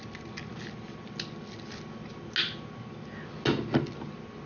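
A hard taco shell crunched close to the microphone: a sharp crack about two and a half seconds in, then two crunchy bites a second later.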